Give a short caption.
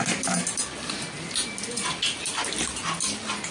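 Close eating sounds of rice and curry eaten by hand: many wet mouth clicks and smacks from chewing, with a few short, faint whines now and then.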